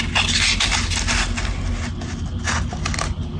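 Paper coin wrapper on a roll of half dollars being torn open and peeled back by hand: crinkling, rustling paper, with a few sharp crackles in the first second or so, then softer scratching.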